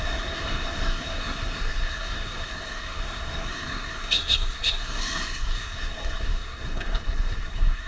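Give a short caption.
Motorcycle riding along a town street: wind buffeting the microphone over the bike's running engine and passing traffic.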